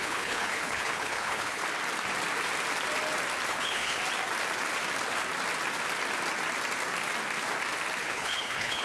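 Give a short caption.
Audience applauding: the clapping starts suddenly and keeps up steadily.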